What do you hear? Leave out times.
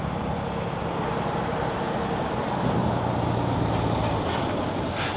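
Heavy trucks' diesel engines running and passing in city traffic.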